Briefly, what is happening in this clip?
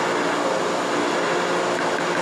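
LABINS VORTEX high-shear homogenizer running steadily, its electric motor and rotating shafts churning a bucket of foaming liquid while dispersing CMC (carboxymethyl cellulose), with a steady hum.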